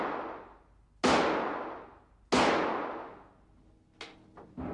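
Gunshots on a firing range: three loud shots about a second and a third apart, each ringing out and fading slowly in a reverberant space. Near the end come two light clicks and a duller knock.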